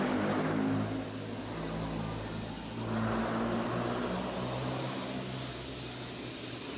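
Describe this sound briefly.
L6036 toy quadcopter's motors and propellers whirring in a steady high buzz as it hovers, swelling and fading several times as it drifts about.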